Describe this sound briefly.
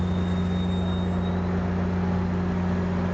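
MPI MP36PH-3C diesel locomotive of a MARC train running with a steady deep drone while standing at the platform.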